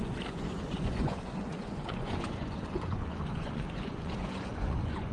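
Wind buffeting the microphone in a steady low rumble, over small waves lapping at a shoreline, with a few faint scattered ticks.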